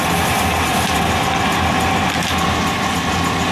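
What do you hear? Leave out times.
Soup boiling hard in a pot on the stove, a steady bubbling rumble, with a wooden spatula stirring through it.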